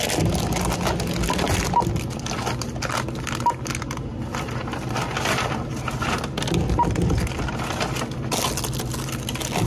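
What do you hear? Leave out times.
Checkout barcode scanner beeping as items are scanned.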